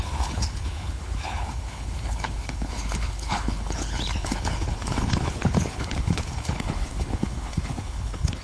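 Hoofbeats of a ridden horse moving over a dirt arena, a scatter of dull knocks over a low rumble like wind on the microphone. There is one loud sudden burst just before the end.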